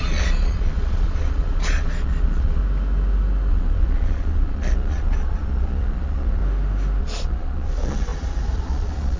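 Film soundtrack ambience: a deep, steady low rumbling drone with faint sustained tones above it, broken by a few sharp clicks, the loudest about seven seconds in.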